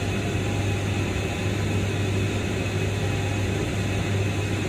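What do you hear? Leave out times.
Steady drone of refinery machinery: a constant low hum under an even hiss, unchanging throughout.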